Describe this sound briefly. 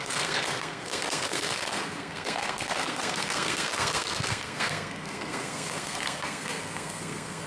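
Plastic sugar bag and thin plastic gloves crinkling and crackling as the bag is handled and worked open.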